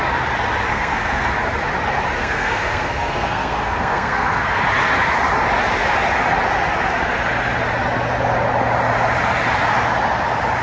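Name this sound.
vehicle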